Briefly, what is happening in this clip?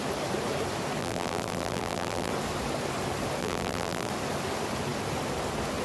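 River whitewater pouring over a rock ledge and through rapids: a steady, unbroken rushing of water.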